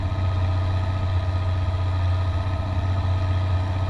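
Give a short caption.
County 1454 four-wheel-drive tractor's diesel engine running steadily under ploughing load, heard close to its upright exhaust stack.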